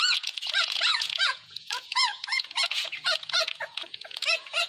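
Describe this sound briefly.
Puppies whining and yelping in a quick string of high-pitched squeaky calls, many following close on one another.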